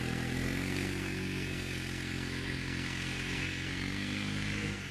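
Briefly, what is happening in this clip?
Suzuki Eiger 400 4x4 ATV's single-cylinder four-stroke engine running as the quad is ridden off: it revs up in repeated rising pulls through the gears.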